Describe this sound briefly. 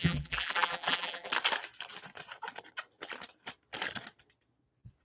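Foil trading-card pack wrappers crinkling and tearing as they are opened and handled, in a run of rustling bursts with a couple of dull knocks.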